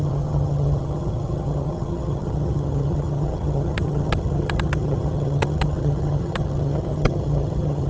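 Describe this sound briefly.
Outboard motor running steadily at speed as a small motorboat planes across the water, with wind rumbling on the microphone.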